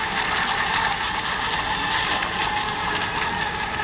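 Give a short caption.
Several electric ECO Mini class radio-controlled racing boats running at speed around the course, giving a steady mix of high motor whine and hiss.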